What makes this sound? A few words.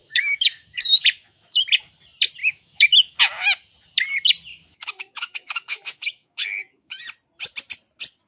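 shrike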